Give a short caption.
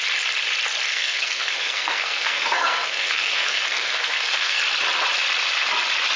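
Pork pieces deep-frying in a wok of hot oil.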